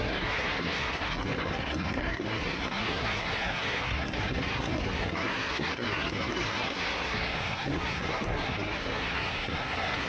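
Aerial fireworks display in full barrage: a dense, continuous crackle of many small overlapping cracks and pops from bursting shells and crackling stars, with deeper booms underneath.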